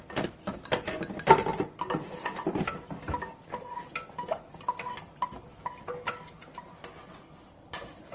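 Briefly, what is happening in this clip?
Metal slotted spoon clinking and scraping against a pan while fishing chunks of ginger out of the oil.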